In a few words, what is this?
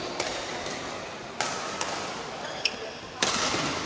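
impacts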